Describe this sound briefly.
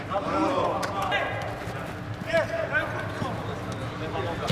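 Players shouting and calling to each other during a five-a-side football match, over a few sharp thuds of the ball being kicked on artificial turf.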